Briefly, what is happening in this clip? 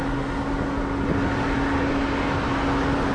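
Steady low rumble with a constant hum: the open-air noise of a cruise ship's top deck, wind on the microphone over the ship's machinery and ventilation hum.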